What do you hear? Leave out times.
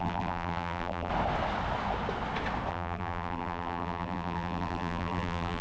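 Outdoor city ambience with road traffic, growing louder several times as vehicles pass.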